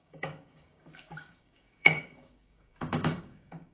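A wooden spoon working in a stainless steel pot of broth: liquid sloshing and a handful of knocks against the pot. One sharper knock with a short ring comes about two seconds in, and a busier cluster of sloshes and knocks follows near the end.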